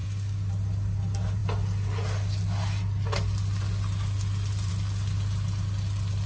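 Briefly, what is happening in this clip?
Layered flatbread dough, made with melted butter and oil, sizzling in a hot nonstick frying pan. The hiss starts just as the dough goes in and carries on steadily with a few small crackles, over a steady low hum.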